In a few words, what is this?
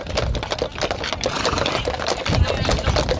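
horse hooves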